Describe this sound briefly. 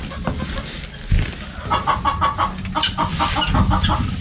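Hens clucking in a long run of rapid, repeated notes, over the rustle of straw being pitchforked into a wheelbarrow.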